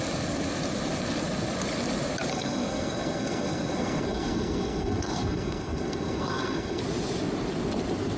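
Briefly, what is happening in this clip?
Wooden spoon knocking against a metal wok as octopus is stirred in it: a few sharp knocks.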